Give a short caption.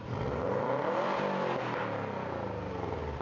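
Exhaust of a Subaru Impreza WRX's warmed-up 2.0-litre turbocharged flat-four, free-revved while parked. A quick rev up and down comes first.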